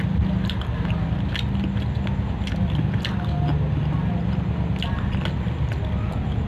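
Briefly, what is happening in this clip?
A person chewing fried chicken with the mouth closed: scattered short mouth clicks over a low steady hum.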